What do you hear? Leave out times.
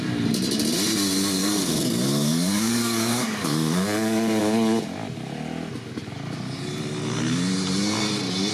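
Suzuki LT500R Quadzilla's 500 cc single-cylinder two-stroke engine, fitted with an FMF Fatty pipe and Powercore silencer, revving hard under load as the quad slides sideways, with the tyres spraying gravel.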